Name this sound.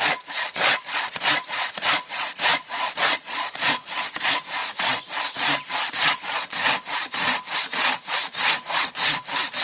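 handsaw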